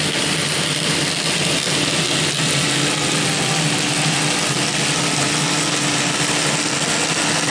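N scale model freight train rolling past on its track: a steady hiss of small wheels running on rail, with a faint steady hum underneath.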